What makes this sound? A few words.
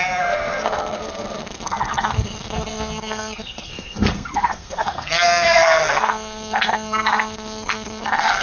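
livestock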